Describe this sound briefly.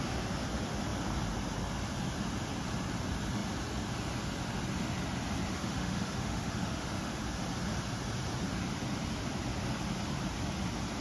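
Water gushing uncontrolled from a fire hydrant sheared off by a vehicle, a tall column of spray raining down in a steady rush, with its valve not yet shut off.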